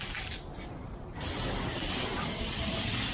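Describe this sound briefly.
Low-pressure soft-wash spray wand fed by a 12-volt pump, hissing as it sprays cleaning solution onto brick.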